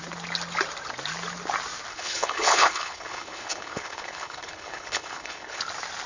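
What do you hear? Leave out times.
A hooked common carp splashing at the surface as it is played in on a pole.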